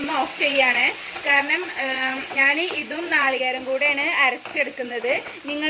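A woman speaking, with a faint sizzle of onion-tomato masala frying in the pan underneath.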